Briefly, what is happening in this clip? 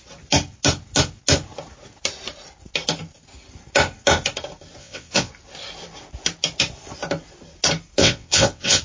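Hand hammer striking a red-hot steel bar on the horn of an anvil, bending it round into a ring.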